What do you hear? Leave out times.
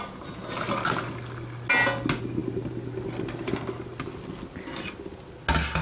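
Stainless steel saucepan clanking against a strainer and the sink, one clank ringing briefly.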